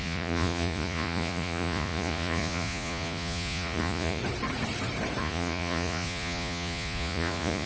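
Automatic rotary cap assembly machine running: a steady, even hissing machine noise with no pause or clear beat.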